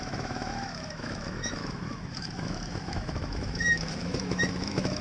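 Trials motorcycle engines running and revving in short blips as riders climb and drop off blocks, with a few short high chirps and a brief louder burst near the end.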